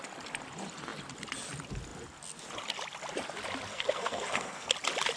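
Water splashing and sloshing at close range, with a string of small clicks and taps that grows busier over the second half.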